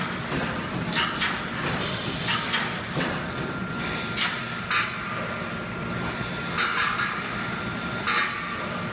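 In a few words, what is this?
welding machine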